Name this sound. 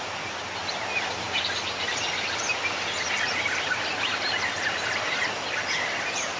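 bird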